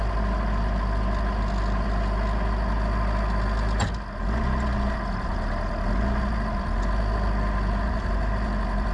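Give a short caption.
Forklift engine running steadily while the forklift is driven.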